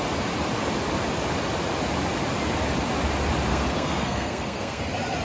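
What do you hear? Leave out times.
Fast-flowing mountain river rushing over rocks: a steady, even hiss of white water.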